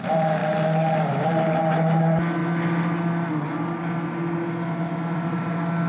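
Handheld stick blender running steadily with its blade submerged, blending peach pieces with water and sugar into juice in a glass jug. The motor sound drops out for a moment at the very start, then carries on at an even pitch.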